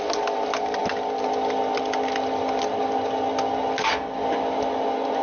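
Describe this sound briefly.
Screw-cone log splitter humming steadily as its threaded cone spins.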